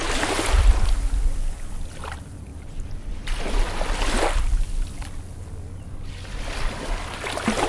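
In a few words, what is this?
water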